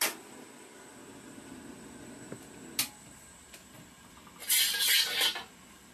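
Gas stove burner being lit under an empty wok: a sharp ignition click, then the flame's steady low rush. About four and a half seconds in, the metal spatula rattles and scrapes against the wok as the pan is handled.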